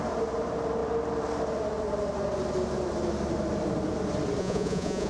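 A ferry's engines running, a steady drone with a low rumble and several hum tones that slowly fall in pitch, over wind and water noise.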